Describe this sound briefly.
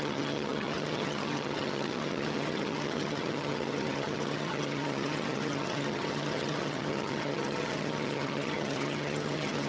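Steady rushing noise of fast river water and wind on the microphone, with a faint steady hum underneath.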